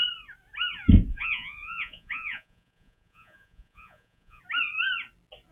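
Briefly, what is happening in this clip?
Newborn puppies squealing: thin, high, mewing cries that rise and fall in pitch, coming in quick bunches again and again.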